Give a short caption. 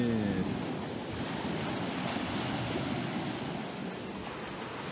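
Storm wind and rough, whitecapped waves, with wind buffeting the microphone.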